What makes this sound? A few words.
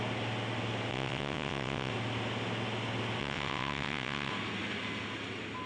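construction machine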